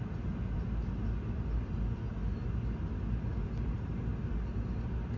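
Steady low rumble of the cabin noise aboard a Boeing 717 in flight, the sound of its engines and the airflow over the fuselage, heard from a window seat during the descent.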